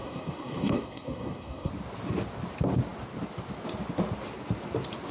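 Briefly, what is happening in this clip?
A metal fork clicking and scraping on a plate while eating, in scattered sharp taps.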